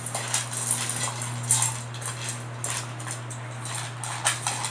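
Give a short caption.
A dog and a cat eating dry food from stainless steel bowls.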